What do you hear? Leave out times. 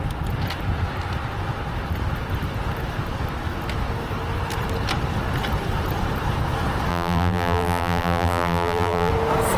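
Heavy wind buffeting on an action camera's microphone from riding a road bike at speed.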